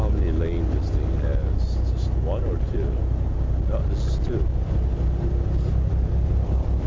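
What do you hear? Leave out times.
Semi truck cruising at highway speed, heard from inside the cab: a steady low drone of the diesel engine and road noise.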